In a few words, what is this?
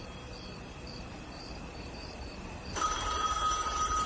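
telephone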